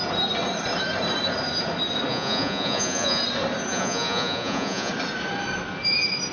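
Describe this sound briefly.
Heavy demolition machinery working steel: a steady grinding clatter with many short, shifting high-pitched metal squeals and screeches over it.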